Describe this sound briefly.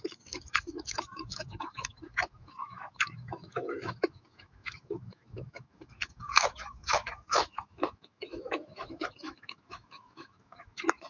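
Close-up eating sounds: crunchy chewing of fresh herb leaves and vegetables, with many short crisp snaps and crackles as herb sprigs are torn apart by hand.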